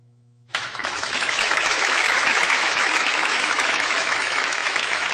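Audience applause that breaks out suddenly about half a second in, after a brief quiet, and carries on steadily.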